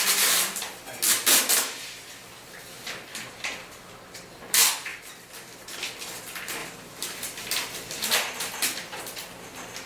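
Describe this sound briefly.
Papers and envelopes being handled on a meeting table: rustling, shuffling and knocks, with low indistinct talk around the room.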